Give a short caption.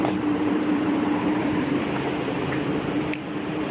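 Steady machine hum with one constant low tone over an even hiss, like a running fan or air-conditioning unit, with a few light clicks and knocks from the phone being carried.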